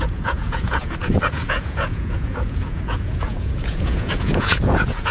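A dog panting quickly and hard, right at the microphone of a camera strapped to its own harness, about three breaths a second, over a steady low rumble.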